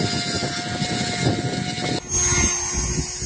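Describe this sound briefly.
Small cordless rotary tool spinning a sanding drum with a steady high whine.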